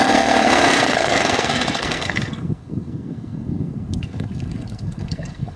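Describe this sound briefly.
HDX F 2.6 single-cylinder four-stroke outboard motor running steadily with its leg in a water barrel.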